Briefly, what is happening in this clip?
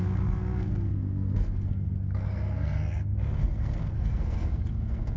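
Off-road vehicle engine running steadily under way, the revs rising and falling briefly a few times.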